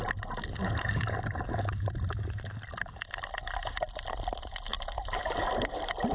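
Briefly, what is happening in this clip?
Muffled underwater sound heard through an action camera's waterproof housing.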